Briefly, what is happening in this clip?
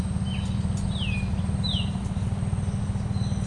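Wind rumbling on the microphone, under a steady high insect drone. Over it come several short falling bird whistles.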